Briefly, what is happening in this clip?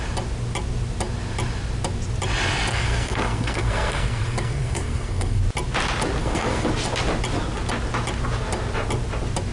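Clock ticking in a steady, even rhythm over a low steady hum.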